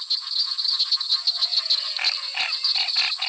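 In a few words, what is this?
frogs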